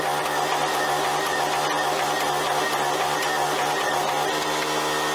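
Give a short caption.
Hydraulic forging press running with a steady motor and pump hum.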